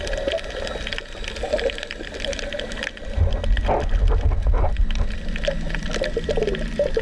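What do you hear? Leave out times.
Muffled underwater water noise picked up through a camera's waterproof housing.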